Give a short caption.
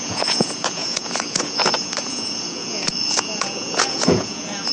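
Crickets chirping steadily, with a string of sharp clicks and knocks scattered through it.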